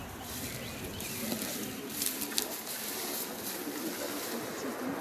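Rustling and crackling of tall grass and undergrowth as someone walks through it, with a burst of sharper crackles about halfway through, and a few faint bird chirps.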